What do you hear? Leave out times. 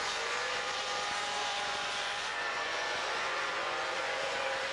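Several 50cc two-stroke racing mopeds and scooters buzzing round a tight circuit, their engine notes rising and falling as they brake and accelerate.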